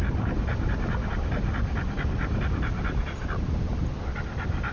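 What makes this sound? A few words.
dog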